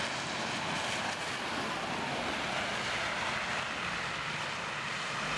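Fire engine's diesel engine running as it passes close by and drives on into flood water on the road, over the steady rush of a swollen river. Near the end its low engine note grows stronger as its wheels throw up spray in the water.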